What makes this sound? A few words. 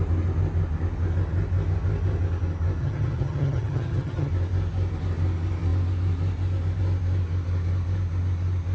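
diesel engine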